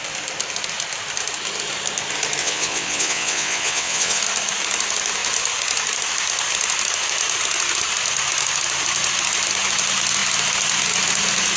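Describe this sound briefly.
Model train, an ED76 electric locomotive hauling a rake of 14-series coaches, running along elevated viaduct track.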